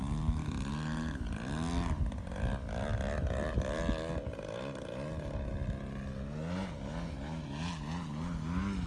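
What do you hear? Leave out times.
Gasoline engine (GP-123) of a 103-inch-span RC aerobatic airplane in flight, its pitch rising and falling over and over as the throttle is worked through 3D manoeuvres and hovering.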